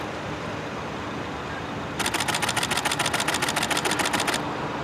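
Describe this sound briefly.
Camera shutters firing in rapid bursts of clicks.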